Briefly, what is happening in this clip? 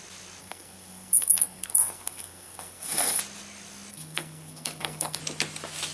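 Wooden jig parts and one-handed bar clamps being handled.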